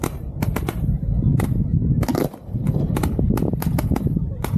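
Fireworks being fired at close range from within the firing site: a rapid, irregular run of sharp shots and bangs over a steady low rumble, with two brief lulls, about two seconds in and near the end.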